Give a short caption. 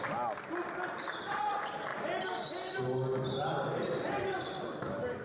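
A basketball bouncing on a hardwood gym floor during live play, under the voices of spectators chatting, all echoing in a large gymnasium.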